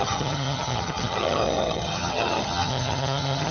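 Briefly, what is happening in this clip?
New West 628 two-stroke chainsaw running at high revs as it cuts into a sengon tree trunk.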